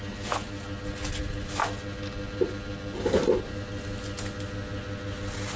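A few short clicks and knocks, the loudest about one and a half seconds in and a quick little cluster about three seconds in, over a steady low hum.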